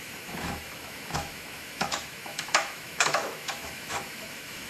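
A door's metal lock and latch clicking and rattling, about ten sharp, irregular clicks as the door is unlocked and opened.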